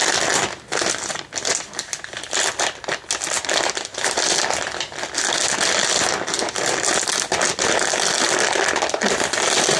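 Plastic poly mailer bag crinkling and rustling unevenly as hands grip it and pull it open.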